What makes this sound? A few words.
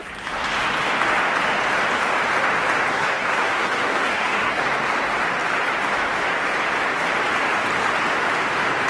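applause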